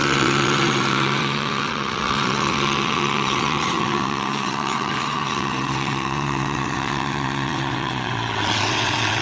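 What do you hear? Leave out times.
Mahindra Yuvo 415 DI tractor's diesel engine working under heavy load as it drags a loaded trolley through soft sand and mud.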